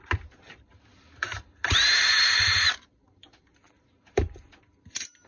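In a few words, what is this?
cordless drill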